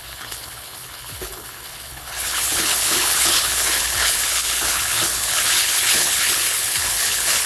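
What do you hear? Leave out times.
Sliced onions and ginger-garlic paste frying in coconut oil in a steel pan.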